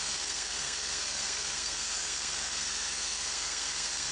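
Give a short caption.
Steady rushing hiss of water pouring through the large wooden mine-pump water wheel (konsthjul) as it turns at full speed.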